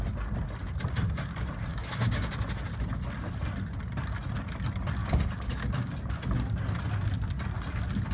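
Steam Elephant early-style steam locomotive running along the track, heard from its footplate: a steady heavy rumble and clatter of the engine and its gearing. About two seconds in there is a brief burst of hissing steam.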